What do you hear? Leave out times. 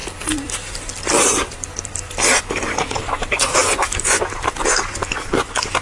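Close-miked wet chewing and smacking of soft, fatty braised pork mesentery (cockscomb fat), a dense run of sticky mouth clicks.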